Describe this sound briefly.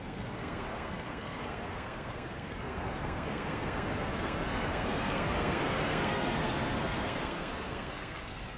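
Calm sea: waves breaking and washing in.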